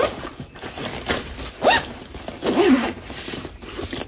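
Backpack zipper being pulled, about three quick strokes, each a short rising zip, with rustling of the bag's fabric between them.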